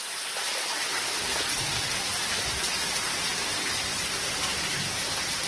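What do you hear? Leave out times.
Meltwater dripping and running beneath the ice at the Bossons glacier's snout, a steady hiss of many drops and trickles.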